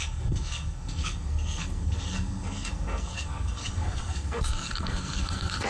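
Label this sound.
dog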